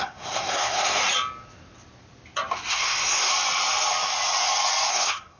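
Two long scraping, rasping strokes. The first lasts about a second and a half; the second starts with a click about two and a half seconds in, runs nearly three seconds and cuts off suddenly.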